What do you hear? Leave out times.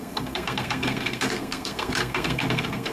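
Computer keyboard typing.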